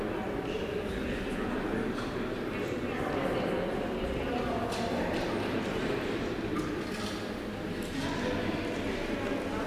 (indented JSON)
{
  "title": "Utena, Lithuania, vaccination centre",
  "date": "2021-05-05 09:05:00",
  "description": "just got Pfizer vaccine. and sitting required 10 minutes after the injection, I push \"rec\" on my recorder. ambience of local vaccination centre. large sport hall.",
  "latitude": "55.50",
  "longitude": "25.60",
  "altitude": "111",
  "timezone": "Europe/Vilnius"
}